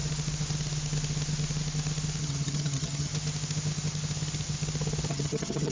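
Steady low hum with tape hiss from the noisy lead-in of a VHS tape being played back. A louder rhythmic sound comes in near the end.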